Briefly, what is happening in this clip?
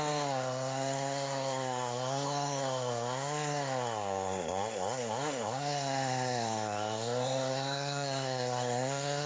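H&L 5200 two-stroke petrol chainsaw running at full throttle while cutting through a log, its pitch sagging and recovering several times as the chain bites into the wood.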